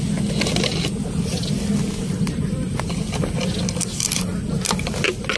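Sharp plastic clicks and knocks from hands working a homemade PVC-pipe fishing air gun, coming several times in the second half, the loudest near the end, over a steady low hum.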